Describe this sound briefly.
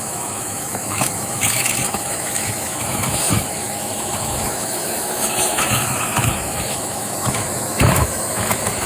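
Shark vacuum cleaner motor running steadily, with irregular clicks and rattles as small debris (beads, sequins, glitter) is sucked up.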